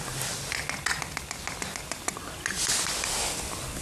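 Puppies' claws and paws clicking and tapping on rubber floor tiles as they scamper about: a quick, irregular run of light, sharp clicks.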